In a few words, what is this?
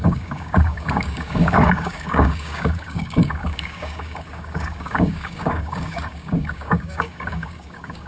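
water splashing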